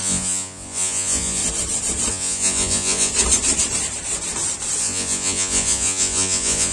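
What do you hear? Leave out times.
Fast, steady scrubbing of a stainless steel gas stovetop with a scouring pad and cleaning paste, broken by a few short pauses.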